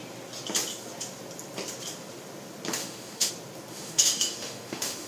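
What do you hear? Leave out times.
Irregular light taps and slaps of small sand bags being tossed and caught hand to hand in a Bal-A-Vis-Ex exercise.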